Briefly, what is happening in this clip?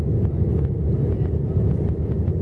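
Steady in-flight cabin noise of an Airbus A320 airliner: an even low rumble of engines and airflow heard through the fuselage at a window seat.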